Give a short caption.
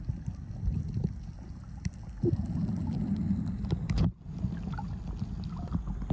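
Muffled underwater noise picked up by a phone held below the surface: a steady low rumble with frequent small knocks and bubbling.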